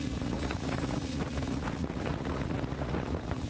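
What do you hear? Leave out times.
DJI F550 hexcopter's six electric motors and propellers buzzing steadily in flight, picked up by the GoPro on the craft.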